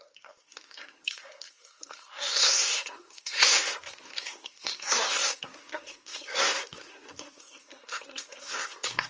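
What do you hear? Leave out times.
Close-miked eating sounds: wet chewing of a full mouthful of spicy stir-fried noodles and takoyaki.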